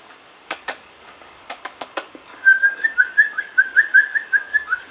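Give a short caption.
Scattered sharp clicks.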